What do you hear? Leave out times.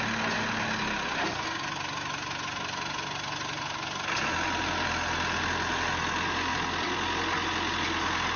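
JCB 210S Series II backhoe loader's four-cylinder Perkins diesel engine running as the machine is worked.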